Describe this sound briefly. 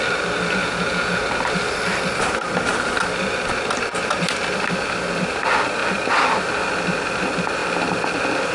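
Steady low electrical hum and buzz from the bench test equipment.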